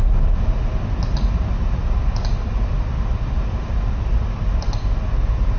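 Computer mouse button clicks, about five short sharp clicks: one at the start, a quick pair about a second in, then one near the middle and one near the end, over a faint steady low hum.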